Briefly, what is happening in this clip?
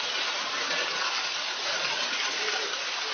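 Steady rush of a waterfall pouring into a pool, with splashing as two polar bears swim and dive in the water.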